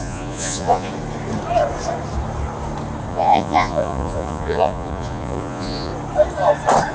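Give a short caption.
Body-camera audio of indistinct, unintelligible voices with scattered clicks and knocks from handling inside a car at its open door.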